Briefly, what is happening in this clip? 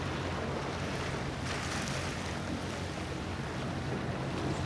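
A boat's engine running steadily as a low hum, under rushing water and wind buffeting the microphone.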